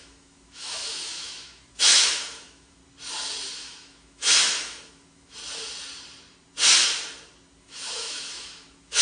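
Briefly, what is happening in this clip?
A woman doing deep rhythmic belly breathing as a pranayama exercise.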